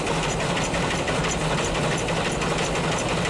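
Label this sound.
steam whistle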